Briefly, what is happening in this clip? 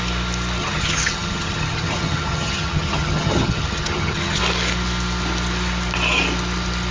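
Beaten eggs sizzling in hot oil in a wok, with sharp clicks and scrapes of a slotted spatula against the pan.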